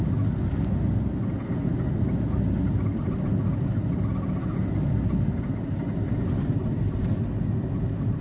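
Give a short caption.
Steady low road and engine rumble heard from inside a moving vehicle.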